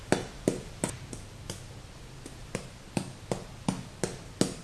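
Uchiko powder ball tapped along a steel wakizashi blade: light, even taps, about three a second, dusting the blade with fine polishing powder after sharpening.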